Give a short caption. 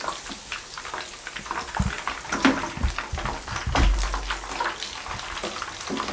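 Hot oil in a frying pan crackling and sizzling around deep-fried meatballs just off the flame, with occasional louder knocks of wooden spatulas against the pan and strainer as the meatballs are lifted out.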